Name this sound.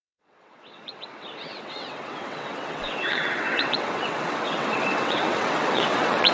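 wood fire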